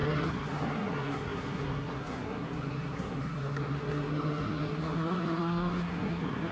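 Motorcycle engine running steadily while riding, its pitch rising slightly now and then, over a constant rushing noise.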